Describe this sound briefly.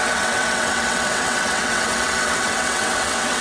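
Shop vac running steadily, a motor whine over rushing air as it pulls lint out of a dryer vent pipe.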